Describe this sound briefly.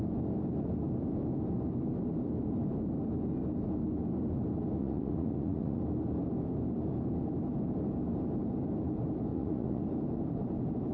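Steady jet engine and airflow noise heard inside an airliner cabin while climbing after takeoff, a constant low drone.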